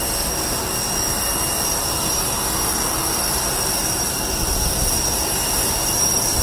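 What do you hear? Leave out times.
Steady jet whine from the parked Air Force One, a Boeing 747 (VC-25A), several high tones held level over a constant rush.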